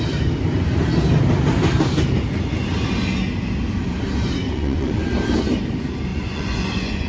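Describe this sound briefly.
Double-stack container train of well cars rolling past close by: a steady rumble of steel wheels on rail with repeated clacks as the wheels cross rail joints, and a wavering high squeal from the wheels.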